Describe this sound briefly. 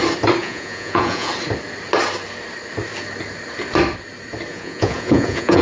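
Wooden spatula stirring and pressing stiff ugali dough in a pot.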